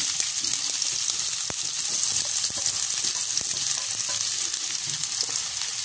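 Sliced onions frying in hot coconut oil in a kadai, just tipped in: a steady sizzling hiss with a few faint pops.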